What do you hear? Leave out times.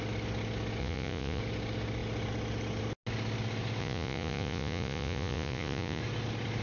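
A floatplane's piston engine and propeller droning steadily in flight, heard from inside the cabin.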